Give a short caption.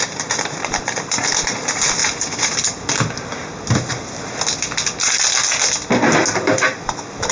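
Trading-card pack being handled: a foil wrapper crinkling and cards clicking and sliding against each other in short irregular bursts.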